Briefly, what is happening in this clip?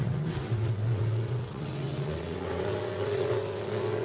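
Pickup truck engine revving hard as the truck drives through a mud bog pit.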